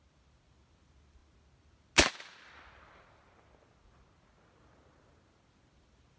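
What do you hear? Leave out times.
A single shot from an AirForce Texan .357 big bore air rifle, regulated to about 3100–3200 PSI.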